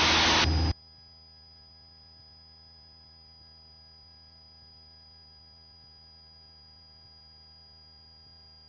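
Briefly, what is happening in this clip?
A light aircraft's cabin drone heard faintly through the intercom feed, steady, with several fixed whining tones.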